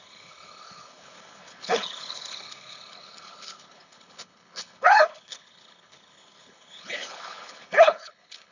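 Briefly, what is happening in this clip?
Doberman barking at an electric RC car.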